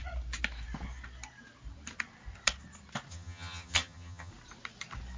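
Irregular clicks and taps of a hand screwdriver on the screws and metal side cover of an electric planer as the cover is screwed back on, with low thumps from the planer being handled.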